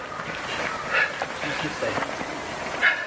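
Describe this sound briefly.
Indistinct voices of spectators and competitors talking and calling out in short bursts, with nothing clear enough to make out as words.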